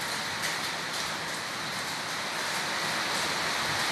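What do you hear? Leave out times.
Heavy rain pouring down steadily on a corrugated metal roof and waterlogged paving: a dense, even hiss.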